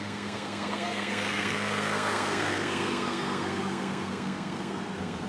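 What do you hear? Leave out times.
A motor vehicle passing close by.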